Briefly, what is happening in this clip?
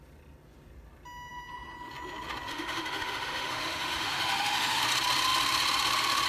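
Electric motor spinning up the fan and compressor stages of a 3D-printed turbofan model: a whine comes in, rises in pitch in two steps with a growing rush of air, holds steady.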